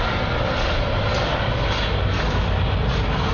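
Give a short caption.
Garden rake scraping and dragging through loose, clumpy dug soil.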